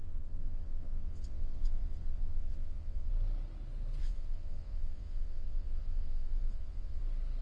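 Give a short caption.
Low, steady rumble of a car driving slowly in traffic, heard from inside the cabin: engine and road noise, with a few faint ticks.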